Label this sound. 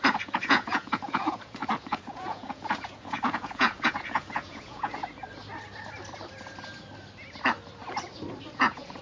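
poultry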